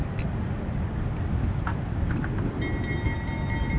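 Steel mill train on yard track: a steady low rumble with a few short clanks. About three seconds in, a high-pitched metallic squeal sets in and holds.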